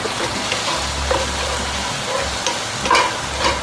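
Leeks frying and sizzling in a frying pan, just splashed with wine, while a spatula stirs them, with a few light clicks and scrapes of the utensil against the pan.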